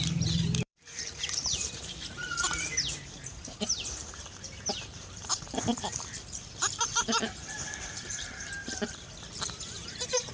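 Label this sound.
goat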